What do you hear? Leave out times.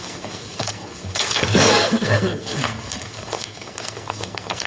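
Sheets of paper rustling and being handled on a desk, with scattered light taps and clicks.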